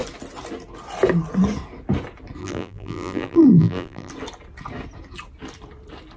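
Close-miked chewing and biting of food, with crunches and many small wet mouth clicks. A brief falling voice sound comes about three and a half seconds in.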